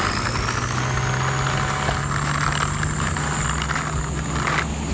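Plastic toy tanker truck pushed by hand over rough asphalt, its small wheels making a steady gritty rolling noise, over a steady low engine-like hum.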